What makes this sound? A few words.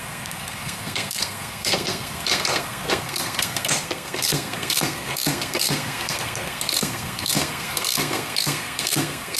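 ratchet wrench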